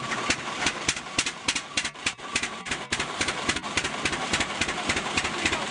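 Vintage tractor engine running steadily with a slow, regular exhaust beat, about five beats a second.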